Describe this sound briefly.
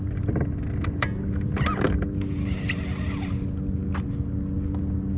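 A boat motor hums steadily at a constant pitch.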